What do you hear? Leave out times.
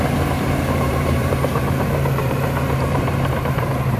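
Shantui crawler bulldozer's diesel engine running steadily under load as the dozer pushes soil with its blade.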